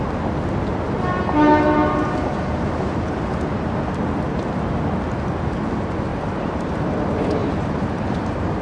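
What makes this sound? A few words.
horn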